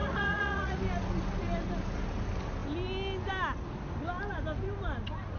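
Several high-pitched voices calling out in drawn-out, rising-and-falling cries, strongest near the start and about three and a half seconds in, over a steady low rumble of road traffic.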